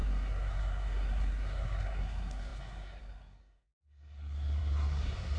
Fongshan, Kaohsiung - Beside the railroad